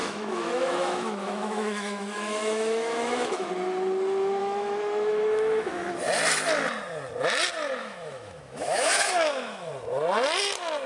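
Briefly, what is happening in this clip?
Ferrari sports cars accelerating hard past, engine pitch climbing and dropping back at each upshift.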